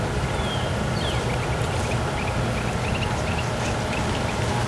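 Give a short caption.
Steady rushing outdoor noise with small birds calling over it.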